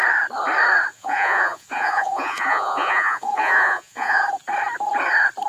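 White-breasted waterhen (ruak-ruak) calling: a rapid run of harsh, repeated croaking notes, about two a second, separated by brief breaks.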